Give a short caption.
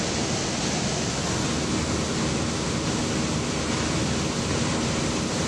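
Steady cabin drone of a single-engine light aircraft in flight: propeller and engine noise with rushing air, loud and unbroken.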